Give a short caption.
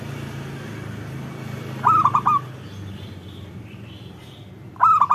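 Zebra dove (perkutut) cooing.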